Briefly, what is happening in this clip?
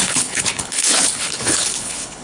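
Scissors cutting and slicing packing tape on a cardboard parcel, with tape ripping and cardboard and paper rustling in irregular scrapes and tears.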